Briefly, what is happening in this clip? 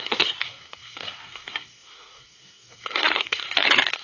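Dry palm fronds and leaf litter crunching and rustling underfoot and against the body.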